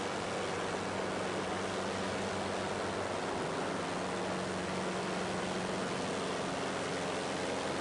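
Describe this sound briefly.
Hughes 269A piston helicopter in flight, heard from the cockpit: the steady drone of its piston engine and rotor.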